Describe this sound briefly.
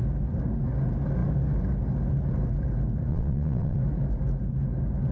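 Steady, muffled low rumble of wind and tyre noise on a bicycle-mounted camera while riding.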